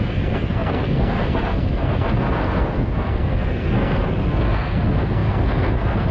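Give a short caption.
Wind rushing over the camera microphone on a moving Honda PCX 125 scooter at city speed, mixed with the road and engine noise of the ride.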